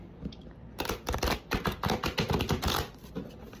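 Rider-Waite tarot cards being thumbed through by hand: a quick run of crisp card snaps lasting about two seconds, starting about a second in.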